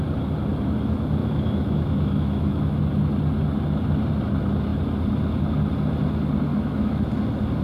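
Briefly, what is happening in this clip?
Twin Niigata 6L28HX six-cylinder diesel engines of a tugboat under way at speed, a steady low drone, with the rush of water from its bow wave.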